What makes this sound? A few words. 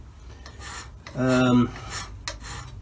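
hand scraper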